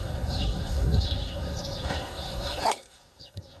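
A driver striking a golf ball off the tee: one sharp, loud crack near the end, over a steady rumble of wind on the microphone that drops away abruptly just after the strike.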